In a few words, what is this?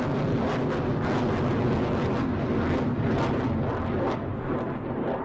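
jet aircraft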